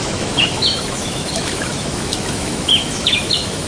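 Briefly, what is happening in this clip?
Steady sound of moving water.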